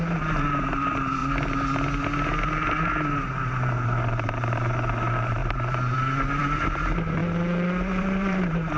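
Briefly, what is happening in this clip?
Rotax 125 cc two-stroke kart engine heard on board under race load, its pitch dropping as the kart slows for corners and climbing again as it accelerates down the straights.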